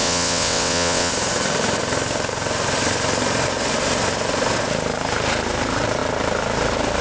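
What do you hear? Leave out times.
EC135-type air ambulance helicopter running on the ground with its rotor turning and a high turbine whine that rises slowly in pitch.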